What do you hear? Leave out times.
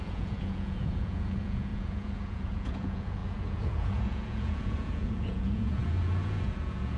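1991 Chevrolet Camaro Z28's V8 being started.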